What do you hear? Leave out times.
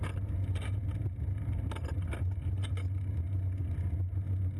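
Loud, steady low rumble of a bicycle being ridden over wet pavement, picked up by a GoPro Hero 2 camera mounted on the bike's seat post.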